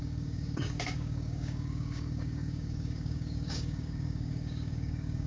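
Steady low mechanical hum of a running motor, with a couple of light clicks about a second in and another near four seconds, which fit a thin stick tapping a ceramic plate.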